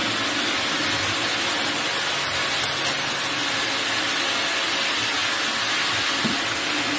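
A carpenter's electric power tool running steadily while fitting a doorknob to a door: a loud, even whirring noise that starts abruptly and keeps going without a break.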